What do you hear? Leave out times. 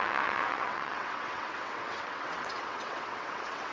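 Outdoor street ambience.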